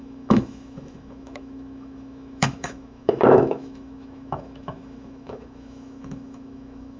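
The glued plastic cover of an LED bulb clicking and snapping as it is gripped and broken away with large pliers: a handful of short sharp clicks and taps, the loudest about three seconds in.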